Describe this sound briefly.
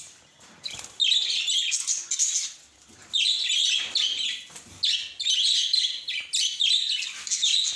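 Several caged budgerigars chattering and chirping busily without pause.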